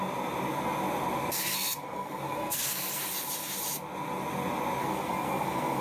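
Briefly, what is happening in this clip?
Six short bursts of spray hissing over a stack of cut sawblade-steel pieces, blasting off grinding dust before welding. A loud, steady running noise lies under the bursts throughout.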